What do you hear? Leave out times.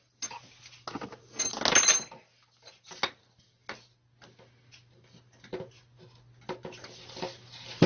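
Handling noise from taking an angle grinder apart: a screwdriver working screws in the plastic motor housing, with scattered clicks and clinks of tools, screws and housing parts on the bench.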